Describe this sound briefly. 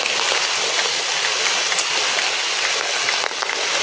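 Steady patter of rain on forest leaves: an even hiss with many small, scattered ticks of drops.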